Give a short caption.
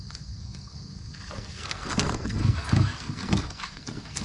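Kayak paddling: water splashing and dripping off the paddle.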